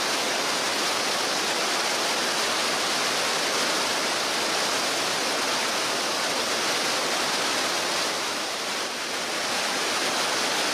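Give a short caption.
Rushing water of a rainforest stream pouring over rock ledges and boulders in rapids.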